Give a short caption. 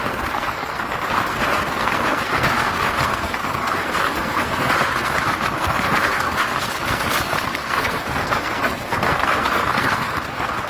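Steady rushing noise of a passenger train running at speed: wheels rolling on the rails with wind noise, unchanging throughout.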